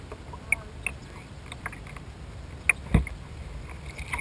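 Small water sounds around a plastic kayak hull on calm water: scattered light ticks and splashes, with one louder knock about three seconds in.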